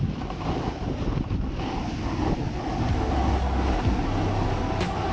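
Wind buffeting the microphone, a dense steady rush with a heavy low rumble.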